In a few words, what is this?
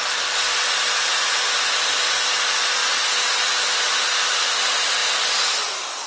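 die grinder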